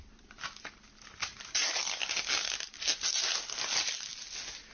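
Plastic shrink wrap crinkling and tearing as it is pulled off a CD jewel case. It is loudest for a couple of seconds in the middle.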